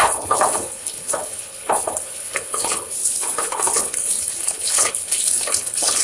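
A hand squishing and kneading thick, coarse-ground moong dal batter with chopped onion and rice flour in a stainless steel bowl: soft wet squelches and rustles in an uneven rhythm. It stops abruptly just before the end.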